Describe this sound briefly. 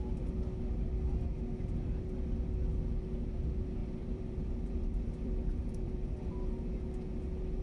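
Jet airliner cabin noise while taxiing onto the runway: a steady low engine rumble with a constant hum, easing slightly quieter over the stretch.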